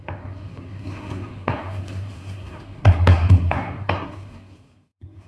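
Kitchen clatter: sharp knocks of pots and utensils that ring and fade, with a quick run of loud strikes about three seconds in, over a low steady hum.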